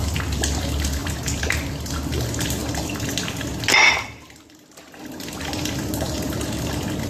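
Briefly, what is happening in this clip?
Running river water with three sharp knocks.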